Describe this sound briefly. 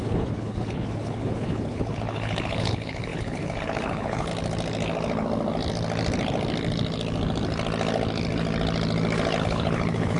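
Small motorboat's engine running steadily under way.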